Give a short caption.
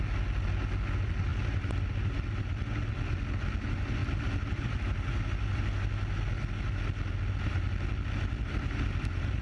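Briggs & Stratton Animal single-cylinder four-stroke kart engine running steadily at racing speed, heard onboard the kart.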